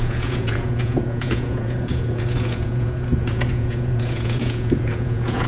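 Poker chips clicking against each other as players handle and riffle their stacks: a run of irregular light clicks, with one sharper click about four and a half seconds in.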